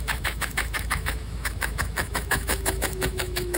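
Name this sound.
felting needle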